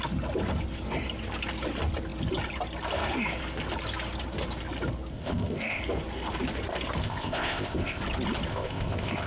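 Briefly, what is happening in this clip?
Small waves lapping and trickling against a fishing boat's hull, with scattered light knocks and a faint steady hum.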